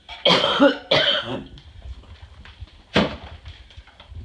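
A man coughing: two coughs close together about half a second in, then one shorter cough around three seconds in.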